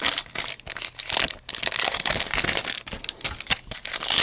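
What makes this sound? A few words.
card pack wrapper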